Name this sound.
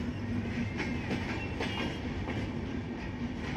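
passing train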